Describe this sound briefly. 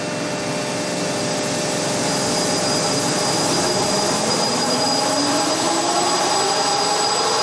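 Paper tissue and towel converting machinery running.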